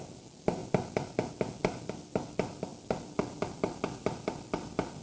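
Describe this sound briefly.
Chalk tapping and scraping on a chalkboard as it writes.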